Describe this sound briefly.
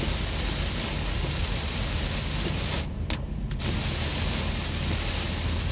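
Heavy rain pelting the roof and windshield of a 2006 Ford Freestar minivan, heard from inside the cabin as it drives through standing water.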